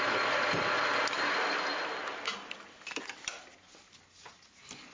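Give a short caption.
Heavy rasp held against a polyurethane skateboard wheel spinning on a metal lathe, a loud steady scraping as it cuts the wheel down to remove flat spots and the high point.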